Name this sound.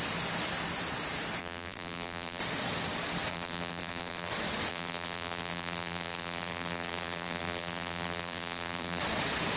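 insects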